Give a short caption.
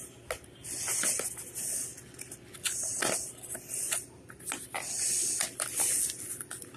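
Packaging being handled and torn open by hand: irregular clicks and taps with several stretches of rustling and tearing.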